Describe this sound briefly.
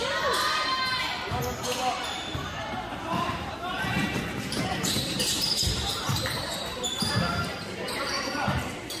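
Basketball game sounds in a large, echoing gym: a ball bouncing on the hardwood floor and sneakers squeaking in many short chirps as players cut and stop.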